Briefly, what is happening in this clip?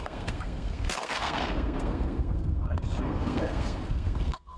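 Mallard duck call blown by a hunter to work passing mallards.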